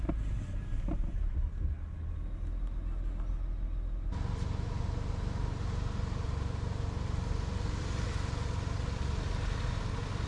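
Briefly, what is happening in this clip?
Mercedes Sprinter van's diesel engine driving slowly off-road, a steady low drone with wind on the microphone.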